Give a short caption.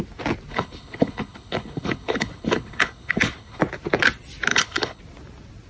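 Irregular scratchy, crunching clicks and scrapes against a white plastic laundry basket.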